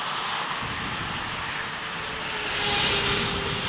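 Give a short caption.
Road traffic passing on the highway.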